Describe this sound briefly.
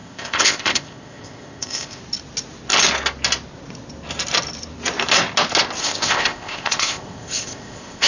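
Steel engine bolts and washers clinking against each other and on a metal workbench as they are picked up and sorted, in irregular sharp clicks with short quiet gaps.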